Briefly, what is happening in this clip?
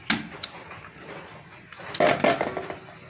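Large kitchen knife chopping peeled cassava root on a plastic cutting board.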